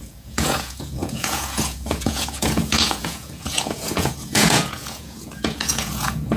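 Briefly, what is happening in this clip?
Donut dough being mixed by hand in a bowl: irregular knocks and clicks of the hand and dough against the bowl, with soft squishing of the dough.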